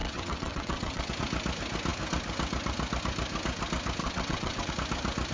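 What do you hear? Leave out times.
Vintage John Deere two-cylinder tractor engine running steadily at low speed, with evenly spaced firing pulses.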